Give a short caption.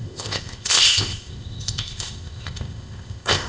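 Slime being squished and stretched by hand, with putty slime worked into it: a run of small wet clicks and pops.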